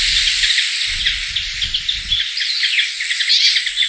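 A flock of bramblings calling: a dense chatter of many short, overlapping calls, with a few louder calls near the end.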